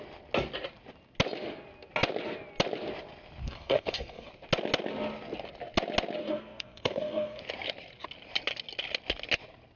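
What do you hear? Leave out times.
A Glock 9mm pistol fired in a USPSA course of fire: a dozen or more shots at an uneven pace, some close together and some spaced out.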